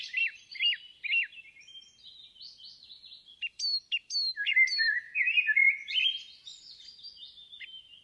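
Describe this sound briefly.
Songbirds singing a run of varied chirping phrases with short pauses between them, including a couple of fast trills.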